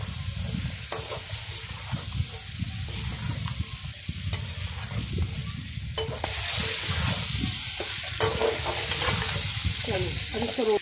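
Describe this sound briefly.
Goat meat sizzling in hot oil in a frying pan while a perforated metal spatula stirs it, scraping against the pan with occasional clicks.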